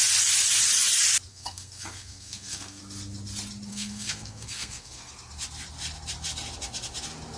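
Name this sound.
spray can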